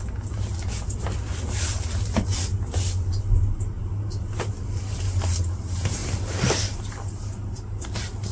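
Feet shifting in rubber flip-flops, giving a scatter of soft taps and scuffs over a steady low hum.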